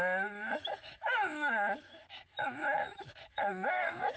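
Bull terrier whining and 'talking': a run of about five drawn-out whiny calls, each bending up and down in pitch, with short breaks between them.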